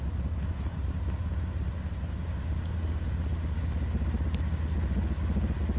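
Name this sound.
locomotive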